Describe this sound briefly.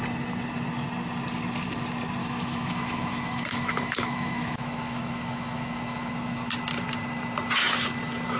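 Handling of a cardboard box and plastic-wrapped packaging.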